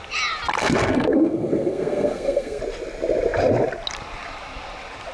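A cannonball jump into a swimming pool: a sharp splash about a second in, followed by about three seconds of churning, gurgling water that dies away.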